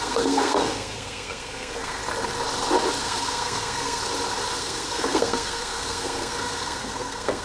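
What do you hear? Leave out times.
Sliced onions and ginger-garlic paste frying in hot oil, sizzling steadily, while a wooden spatula stirs and scrapes them round the pot.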